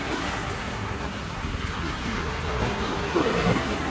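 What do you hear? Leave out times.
Small waves washing onto a sandy shore in shallow water, with wind buffeting the microphone.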